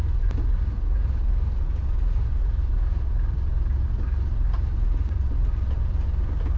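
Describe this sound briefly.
Old Perkins marine diesel engine of a wooden motor cruiser running at low manoeuvring speed, a steady low rumble heard from on board.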